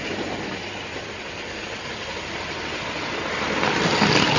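Hornby OO gauge Terrier model locomotive running fast on its track with a goods train, its motor and wheels making a steady whirr that grows louder near the end as it passes close by, with a few sharp clicks.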